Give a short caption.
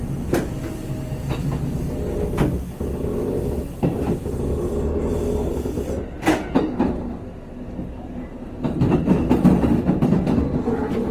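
Kintetsu 12200 series limited express electric train running along the track, heard from on board: a steady low rumble of wheels and running gear with irregular rail-joint clicks.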